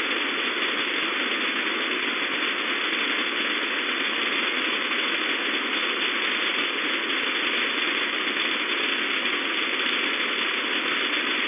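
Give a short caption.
Steady shortwave receiver hiss: static from a software-defined radio tuned in upper sideband to 11074 kHz, limited to a band below about 4 kHz, with no voice from the number station heard.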